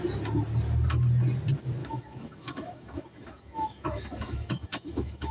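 Screwdriver turning a screw into the dashboard panel, giving faint irregular clicks and ticks, with a low rumble under the first two seconds.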